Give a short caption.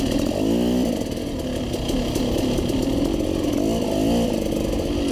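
Off-road motorcycle engine running hard throughout, its pitch rising and falling again and again as it revs up and drops back.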